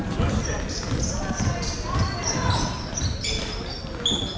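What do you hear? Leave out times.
Basketball game sounds: the ball bouncing on a hardwood court amid background voices of players and spectators, echoing in a gymnasium.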